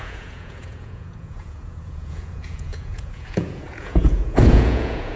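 A car door, the driver's door of a 2021 Toyota Highlander Hybrid, is shut with one heavy thump about three-quarters of the way in, after a couple of lighter knocks. A low steady hum sits underneath.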